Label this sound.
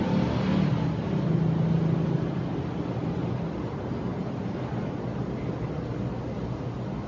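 traffic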